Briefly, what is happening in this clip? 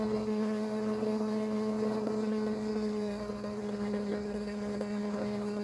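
Motorcycle engine droning at a steady cruise over road and wind noise, its pitch shifting slightly a few times.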